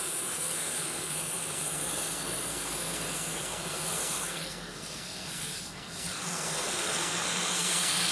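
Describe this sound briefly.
The Basler BT-67's number 2 engine, a Pratt & Whitney Canada PT6A-67R turboprop, starting up. A high whine climbs steadily in pitch as the turbine spools up, and the sound grows louder, ending in a fuller, steady rush as the engine settles at idle.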